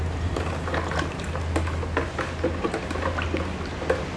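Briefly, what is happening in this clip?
Milk-based ice-cream mix being stirred by hand in a bucket.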